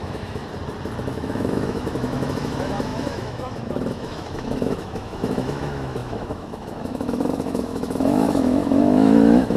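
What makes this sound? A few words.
motorcycle engine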